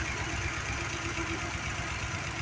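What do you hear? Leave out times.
1965 Dodge D200's wide-block 318 V8 idling steadily, heard from over the open engine bay.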